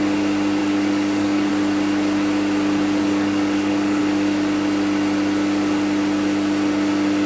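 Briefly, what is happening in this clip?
Steady electrical hum with a low hiss from a running reef aquarium's equipment, its circulation pumps and protein skimmer.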